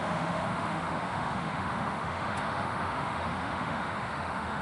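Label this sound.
truck engine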